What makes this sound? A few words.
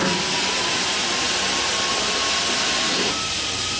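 machine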